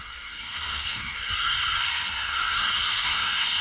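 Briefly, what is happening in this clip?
Zipline trolley pulleys running along a steel cable: a few faint clicks.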